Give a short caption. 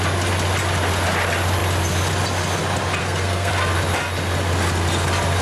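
Large Liebherr hydraulic crawler excavator's diesel engine running steadily under working load, a deep continuous drone with dense hydraulic and machine noise over it and a few faint knocks.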